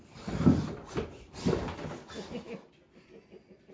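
Redcat RC rock crawler driving down off the logs and ramp onto the floor, with several knocks and scrapes of its tires and plastic chassis on wood over the first three seconds, then quieter as it drives off.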